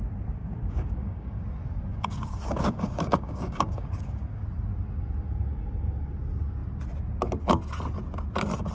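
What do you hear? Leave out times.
Scattered small clicks and rattles of hands handling a minivan's tyre valve cap, fuel filler door and filler cap.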